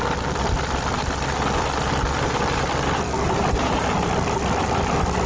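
Two-wheel-drive super modified Chevrolet pulling truck's engine idling at the starting line before its pull, with a low thump about every second and a half.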